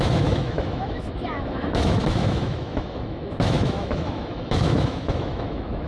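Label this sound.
fireworks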